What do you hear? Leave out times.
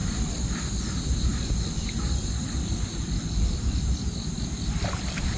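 Insects trilling steadily in the waterside grass.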